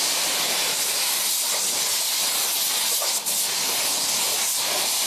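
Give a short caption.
Compressed-air paint spray gun spraying in a steady hiss.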